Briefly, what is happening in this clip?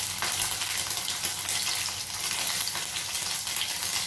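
Pieces of egg dhokla sizzling as they are laid one by one into hot mustard oil in a frying pan, a dense crackling frying sound.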